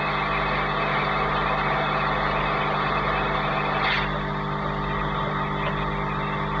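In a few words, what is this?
pry tool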